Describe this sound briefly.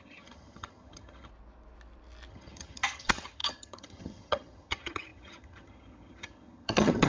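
Cordless power driver running in short bursts, backing screws out of a TV power-supply circuit board.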